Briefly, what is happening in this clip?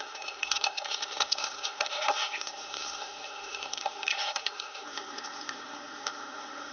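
Ink blending tool dabbed on an ink pad and rubbed over cardstock.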